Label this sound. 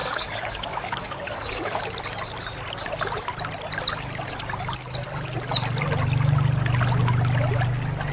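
white-eye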